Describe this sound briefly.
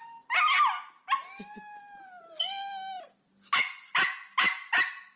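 Recorded cat meows played through a phone speaker from a cat soundboard, answered by a miniature pinscher's sharp barks. Drawn-out meows come first.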